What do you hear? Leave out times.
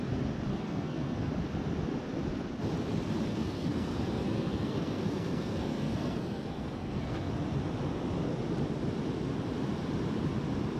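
Steady rush of water pouring over a small rocky cascade and rapids.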